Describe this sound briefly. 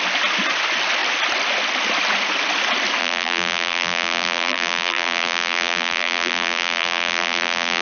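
A shallow stream rushing and burbling over stones, a steady, even water noise throughout.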